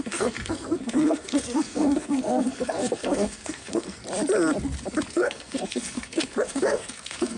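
Young Dalmatian puppies making many short squeaky and grunting calls in quick succession as they feed from a shared dish.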